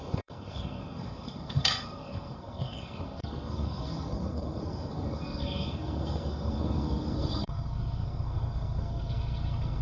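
Outdoor ambience dominated by wind rumbling on the microphone, with a single metallic clink of cookware about one and a half seconds in and a short high bird trill near the middle.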